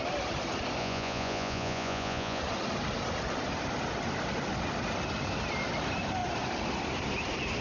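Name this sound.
waterfall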